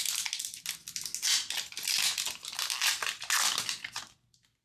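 Foil wrapper of an Upper Deck SP Authentic hockey card pack crinkling and tearing as it is opened by hand. It comes in several loud bursts and stops a little over four seconds in.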